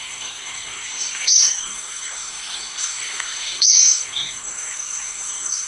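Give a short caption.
Forest ambience.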